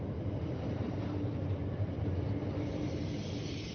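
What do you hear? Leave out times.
Container freight wagons rolling past close by, a loud continuous rumble of steel wheels on rail.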